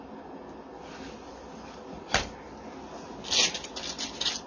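A single sharp knock about two seconds in, then short bursts of rustling and handling noise as craft supplies are moved about on a table.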